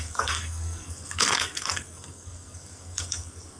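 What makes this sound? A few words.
plastic packet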